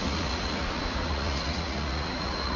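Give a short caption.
Steady low rumble of distant road traffic in a city street at night, with a thin, steady high whine over it.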